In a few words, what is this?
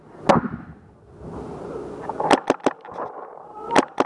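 paintball marker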